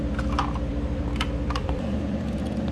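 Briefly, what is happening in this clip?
Small toy vehicles being handled and moved on a wooden surface.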